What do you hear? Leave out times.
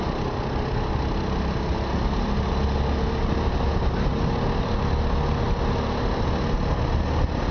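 Go-kart engine running steadily at race pace, heard from onboard the kart, with other karts nearby.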